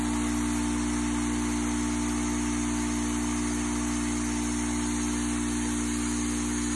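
Craftsman air compressor's electric motor and pump running steadily, a loud hum with a hiss of air. It now keeps running without tripping the breaker, because a hard-start capacitor with its own relay takes the start circuit out once the motor is up to speed. Near the end the motor winds down and stops.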